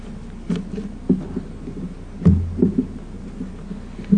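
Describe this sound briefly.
Handling noise at a lectern picked up by the pulpit microphone: scattered taps and rustles as papers or a book are gathered up.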